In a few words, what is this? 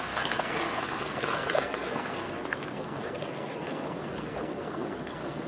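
water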